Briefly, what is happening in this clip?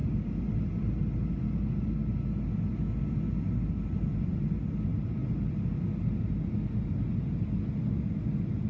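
Steady low rumble inside the cabin of a Boeing 737-900ER in flight: its CFM56-7B turbofan engines and the airflow over the fuselage, heard from a window seat over the wing.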